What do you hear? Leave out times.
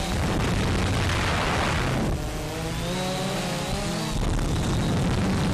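Quanum Nova Pro (Cheerson CX-20) quadcopter's brushless motors and propellers running loud and close, the pitch shifting up and down with the throttle.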